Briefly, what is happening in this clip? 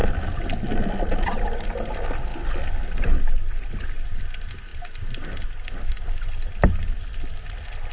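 Underwater sound picked up through a camera in its housing: a steady, muffled low rumble of water moving, with a few faint sharp clicks now and then.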